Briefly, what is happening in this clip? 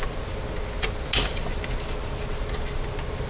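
A few light clicks and taps from hands and a small screwdriver working on a laptop's motherboard and plastic case.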